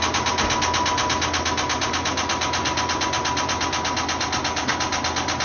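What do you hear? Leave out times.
An ED90 Abt-rack electric locomotive's on-board machinery running: a steady high whine that has just risen to pitch and holds, over a fast, even clatter. It grows slowly quieter.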